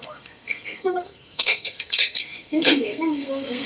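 Stapler clicking as a piece of fabric is stapled: one sharp click about halfway through, followed quickly by a few more clicks.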